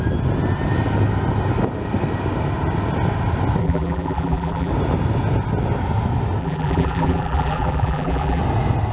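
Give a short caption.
Boeing 737-800's CFM56-7B turbofan engines at takeoff thrust during the takeoff roll.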